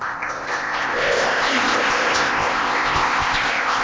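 Audience applauding: a few scattered claps at first, swelling to loud, steady applause within about a second.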